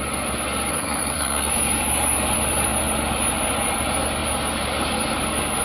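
Steady engine noise: a low idling hum with a thin high-pitched whine above it.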